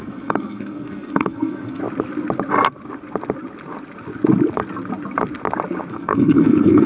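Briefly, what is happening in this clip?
A scuba diver's regulator breathing, heard underwater through the camera housing: a bubbling exhalation rush several times, with quieter stretches in between. Scattered sharp clicks and crackles run throughout.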